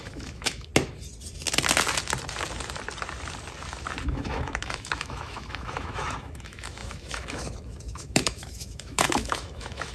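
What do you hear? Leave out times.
Soft blocks of gym chalk crushed by hand in a bowl.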